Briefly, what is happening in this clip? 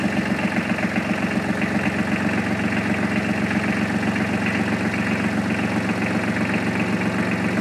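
Tractor engine running steadily with a regular pulsing beat.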